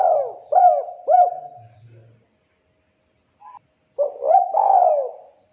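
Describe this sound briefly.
Spotted dove cooing: four phrases, each a string of low coos that swoop up and down.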